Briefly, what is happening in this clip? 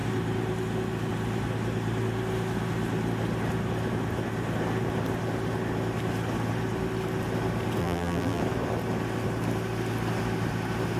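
Small motorboat's engine running steadily at a constant speed.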